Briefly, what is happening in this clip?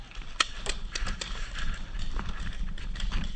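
Paintball markers firing sharp pops, single shots and quick pairs at irregular intervals, some close by and some farther off.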